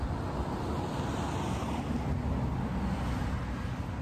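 Road traffic noise: a low, steady rumble with a vehicle passing, swelling and fading about two seconds in.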